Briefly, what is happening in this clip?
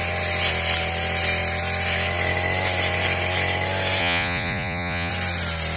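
Backpack brush cutter engine running steadily while it cuts through vines and undergrowth. Its pitch wavers up and down as the cutting head meets and clears the growth.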